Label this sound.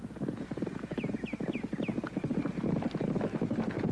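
horse hooves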